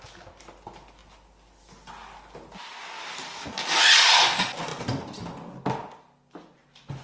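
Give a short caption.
Cardboard shipping box being handled: flaps lifted and the boxed iMac slid out against the cardboard.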